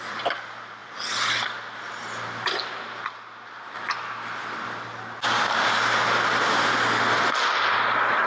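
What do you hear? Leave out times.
Ice hockey play on the rink: sharp clicks of sticks and puck and scraping skates on the ice.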